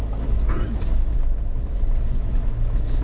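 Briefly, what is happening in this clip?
Car driving on a rough road, heard from inside the cabin: a steady low rumble from engine and tyres, with a few faint creaks and rattles.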